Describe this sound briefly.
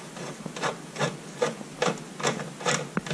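Screwdriver turning out screws from the metal hinge plate of a Kenwood Chef mixer.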